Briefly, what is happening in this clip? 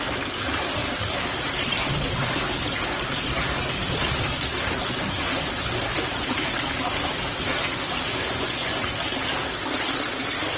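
Steady splashing and trickling water in a canvas catfish tank, from keli catfish churning at the surface as they feed and light rain falling on the water.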